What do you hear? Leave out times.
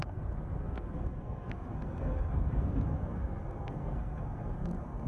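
Freight train running through close by, hauled by a Class 66 diesel locomotive.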